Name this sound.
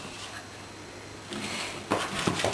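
dog paws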